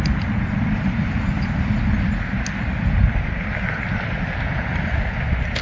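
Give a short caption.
Strong wind buffeting the microphone: a steady, gusting low rumble, with a few faint clicks.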